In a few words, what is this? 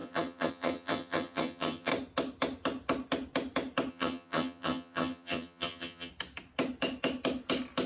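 piston tapping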